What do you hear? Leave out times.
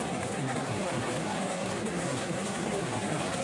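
Sugar beet piler running: its conveyors and machinery make a steady, loud mechanical din, the sound of a piler in operation building the beet pile.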